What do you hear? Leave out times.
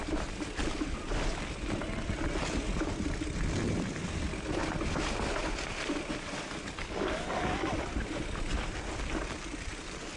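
Mountain bike riding over a rough trail: a steady rumble of tyres on dirt and roots, broken by many sharp knocks and rattles from the bike as it hits bumps.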